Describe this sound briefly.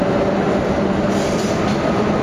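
Vintage Low-V subway train running through a tunnel: a steady rumble and rattle of wheels on track.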